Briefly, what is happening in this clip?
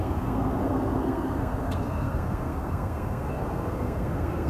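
Airbus A350-900's Rolls-Royce Trent XWB engines on final approach, heard from afar as a steady low rumble with a faint, thin, high whine above it.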